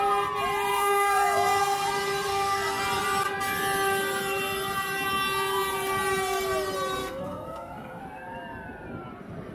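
Several fire engine sirens wailing at once, their rising and falling tones overlapping, together with a long steady horn blast that cuts off about seven seconds in. After the horn stops the sirens carry on and grow quieter.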